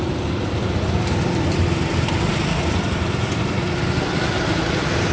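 Steady low rumble of a running motor vehicle, with a faint steady hum over it.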